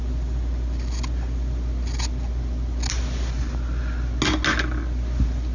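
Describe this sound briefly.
Small scissors snipping through a strip of cotton wick pad: a series of quiet cuts.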